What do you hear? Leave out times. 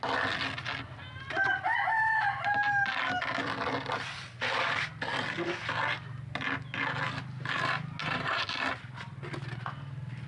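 Paint roller worked back and forth over wet grout-and-sand texture paint, a run of rhythmic rasping strokes.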